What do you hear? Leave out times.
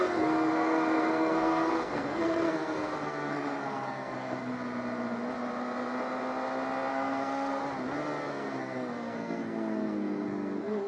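Yamaha FZ600 inline-four racing motorcycle engine, recorded on the bike at race speed. The revs rise and fall through the lap.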